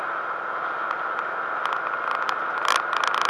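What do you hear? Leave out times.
Road and engine noise inside a car cruising at highway speed, picked up by a dashcam: a steady drone with a thin whine running through it and frequent small rattles and clicks.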